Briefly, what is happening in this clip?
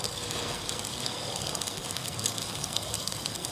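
Stick (MMA) welding arc from a Sasuke 200 Pro inverter welder, a steady crackle and hiss as the rod is dragged along thin-walled steel box tubing with the current turned up.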